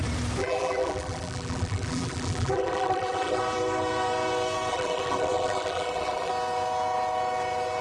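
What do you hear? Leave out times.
CSX freight train's locomotive air horn sounding two long chord blasts of several steady tones.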